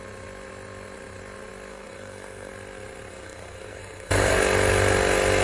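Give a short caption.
GOOLOO GT150 portable tire inflator's compressor running steadily, pumping a low car tire up toward its 32 psi preset.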